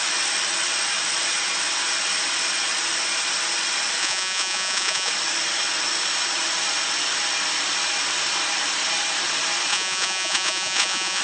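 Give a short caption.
KRAIS PanelMill-PF tube-end milling machine running steadily.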